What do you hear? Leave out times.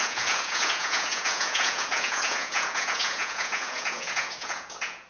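Audience applauding: many hands clapping densely.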